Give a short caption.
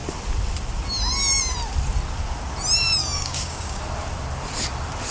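Young kittens mewing.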